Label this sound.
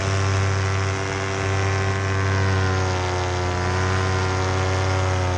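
paramotor engine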